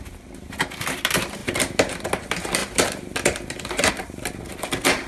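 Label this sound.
kitten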